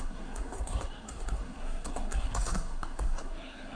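Computer keyboard keystrokes: light clicks at irregular spacing, made while editing an equation.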